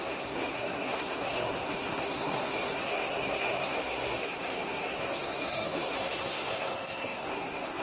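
Factory machine-shop noise from running metalworking machines such as lathes: a steady mechanical din with a thin high whine.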